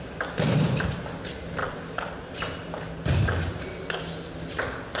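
Table tennis rally: the plastic ball clicking off the rubbers and the table in quick succession, with three louder, deeper thuds spaced through it.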